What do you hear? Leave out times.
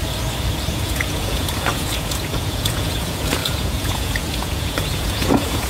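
Thick mud squelching and popping faintly as a person shifts, kneels and stands up in it.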